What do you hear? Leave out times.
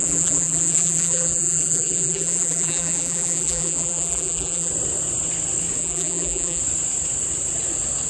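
Crickets trilling steadily, one continuous high-pitched chorus, over a steady low hum.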